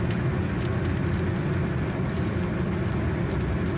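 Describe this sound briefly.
Fried rice with egg, pork and shrimp sizzling steadily in a nonstick frying pan as it is stirred and tossed with a spatula.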